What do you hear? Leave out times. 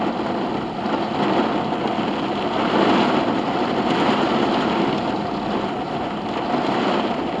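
Heavy rain falling on a car's roof and windows, heard from inside the cabin.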